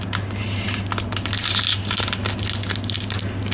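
Foil booster-pack wrapper crinkling and crackling in irregular bursts as both hands grip and pull at its top edge to tear it open, densest about one and a half seconds in, over a low steady hum.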